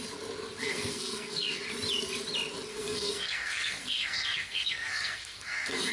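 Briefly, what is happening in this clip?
Nili-Ravi buffalo being hand-milked into a steel bucket: jets of milk hit the bucket in a rhythmic rasping hiss, squeeze after squeeze.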